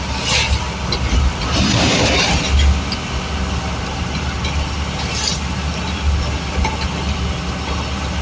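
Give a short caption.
Vehicle engine running steadily, heard from inside the cab while driving, with road noise and occasional sharp knocks over a rough road.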